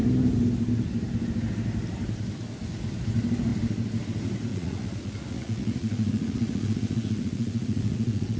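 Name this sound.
engine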